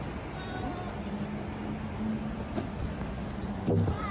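City street noise of road traffic with a steady low hum, and a loud short thump near the end.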